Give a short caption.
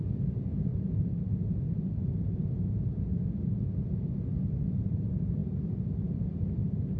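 Steady, loud cabin rumble of an Embraer 170 airliner climbing out after takeoff: its GE CF34 turbofans at climb power and the rush of air past the fuselage, deep and even, with a faint steady whine above it.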